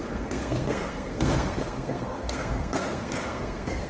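Reverberant badminton-hall ambience between rallies: scattered sharp knocks and taps, the loudest about a second in, over a faint background murmur.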